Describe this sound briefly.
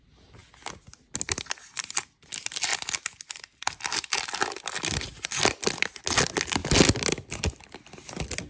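Foil wrapper of a Panini Prizm football card pack being torn open and crinkled by hand. A few faint rustles come first.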